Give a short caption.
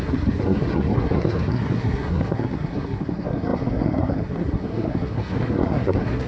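Heavy wind rumble on the microphone of a moving open vehicle, over the vehicle's running engine.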